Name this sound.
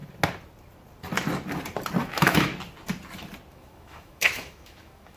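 workbench handling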